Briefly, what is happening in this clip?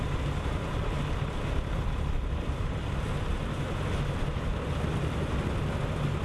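Volvo BM 350 Boxer tractor's diesel engine running steadily under load as it pulls a trailed Dronningborg D600 combine harvester, with the combine's threshing machinery clattering through the barley.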